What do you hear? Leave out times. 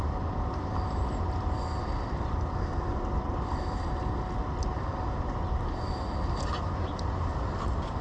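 Steady low outdoor rumble with a faint, thin steady hum above it and a few faint ticks.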